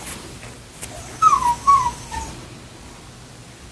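Puppy whining: a brief high whine at the start, then two short whimpers falling in pitch about one and a half and two seconds in, and a fainter one just after.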